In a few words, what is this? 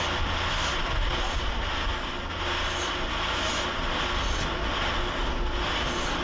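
steam locomotive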